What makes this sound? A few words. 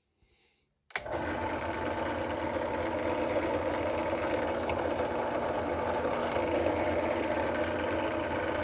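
drill press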